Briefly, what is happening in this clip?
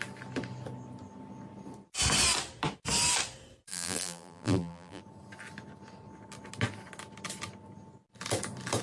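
A pointed tool scraping and picking at PVC pipe, with scattered clicks and knocks as the pipe is handled.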